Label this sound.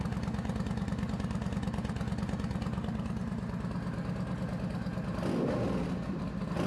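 motorcycle engine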